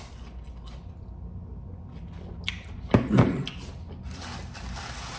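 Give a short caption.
A person chewing and eating potato chips, with wet mouth sounds and a few sharp clicks.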